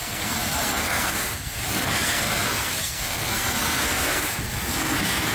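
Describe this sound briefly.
T-bar applicator swishing over wet polyurethane on a hardwood floor as the first coat is spread.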